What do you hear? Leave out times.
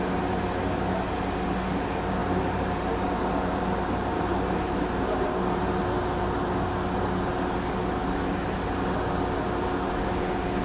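Steady running noise inside the driver's cab of a light rail train on the move: an even hum with a constant pitched drone from the cab's onboard equipment, unchanging in level.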